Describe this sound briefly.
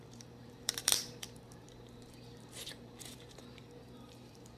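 Dungeness crab legs being picked apart and eaten by hand: scattered short cracks and crunches of shell and chewing, at irregular intervals, over a faint steady hum.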